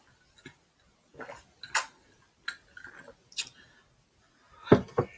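A handful of sharp clicks and small knocks from drinking out of a glass and setting it down on the table, the loudest about one and a half seconds in and a double knock near the end.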